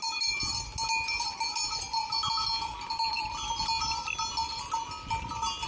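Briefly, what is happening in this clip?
Many livestock bells on a flock of sheep and goats, jingling and clanking without a break as the animals move.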